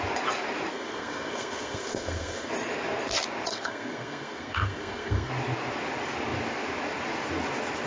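A handful of short, sharp metallic clinks between about two and five seconds in: a stainless steel mesh sieve knocking against a steel bowl while rice flour is sifted. A faint steady hiss runs underneath.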